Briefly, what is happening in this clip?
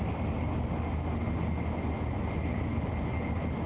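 Cabin noise of a Shinkansen bullet train at speed.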